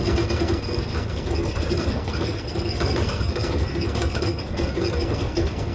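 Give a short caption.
Tobu 6050 series electric train running at speed on the line: a steady rumble of wheels on rail with a constant hum, unchanging throughout.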